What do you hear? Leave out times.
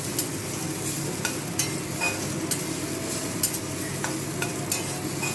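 A metal spatula scraping and clicking against a steel kadai as grated coconut is dry-roasted in it without oil.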